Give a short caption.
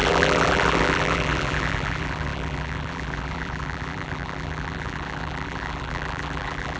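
Vintage farm tractor engines running as a procession of old tractors drives past one after another. The loudness swells as each tractor nears and fades as it moves on, over a steady low engine rumble.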